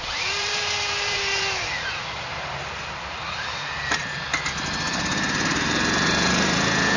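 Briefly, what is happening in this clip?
Motor and propeller of a Wild Hawk RC model plane whining.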